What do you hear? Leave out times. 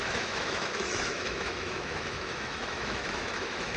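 Lionel Standard Gauge model train running along its track, a steady rumble and rattle of its wheels and motor heard close up from aboard the train.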